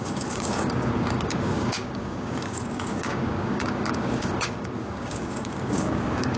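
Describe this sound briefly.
Rifle cartridges being pressed one at a time into an AR-15 magazine, giving a string of small metallic clicks over a steady low rumble.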